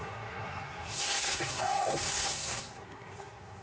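A small ground firework going off with a loud spraying hiss for about two seconds, starting about a second in, and a person's exclamation over it.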